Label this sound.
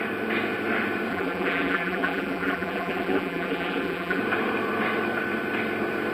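knock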